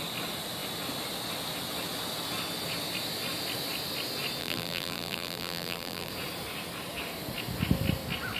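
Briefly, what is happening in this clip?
A WLtoys V959 quadcopter's small electric motors and propellers spin up to a steady high-pitched whine as it lifts off the lawn and hovers.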